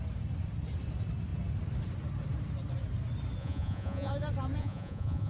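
Busy street ambience: a steady low rumble of traffic and crowd chatter, with one voice calling out briefly about three and a half seconds in.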